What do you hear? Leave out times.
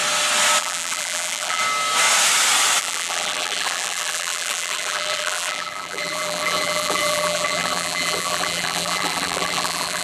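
Union Pacific 844, a 4-8-4 steam locomotive, pulling out at low speed with its cylinder cocks open, blowing excess water out of the cylinders.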